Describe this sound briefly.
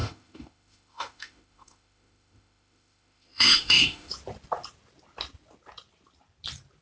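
Close-up eating sounds of shrimp fried rice with raw cucumber slices: soft, scattered chewing and crunching clicks.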